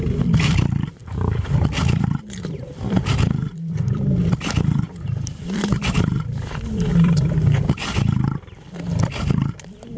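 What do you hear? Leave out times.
Male lions growling over a carcass while they feed.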